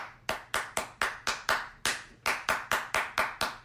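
Hand claps in a short, steady repeating rhythm, about four claps a second, demonstrating how simple a single player's part in West African Ewe drumming is when it is repeated over and over.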